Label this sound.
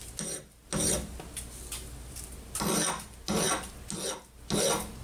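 metal file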